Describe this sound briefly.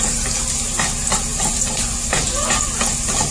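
Chopped garlic sizzling in hot oil in a nonstick frying pan, a steady hiss, while a spatula stirs it, scraping and tapping against the pan at irregular moments.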